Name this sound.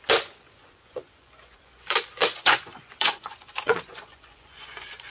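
mallet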